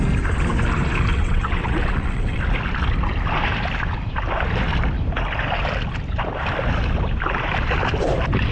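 Wind rumbling on the microphone, with irregular splashing of river water.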